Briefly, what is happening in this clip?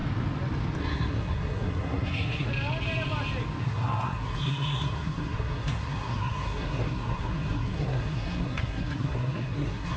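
Steady low rumble of busy street traffic and engines.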